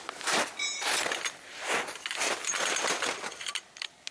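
Nylon tent fabric being handled, crinkling and rustling in quick irregular bursts, with a short metallic ring from a tent pole about a second in.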